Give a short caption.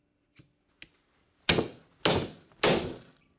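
A 4-pound hammer striking a three-prong rivet driver, driving BR rivets through the fastener plates and conveyor belt into the guide-block tool.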